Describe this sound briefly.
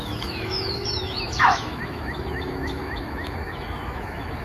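Outdoor ambience.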